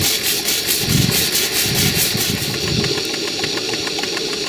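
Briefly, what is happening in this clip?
Stuart Models 5A single-cylinder model steam engine running on live steam.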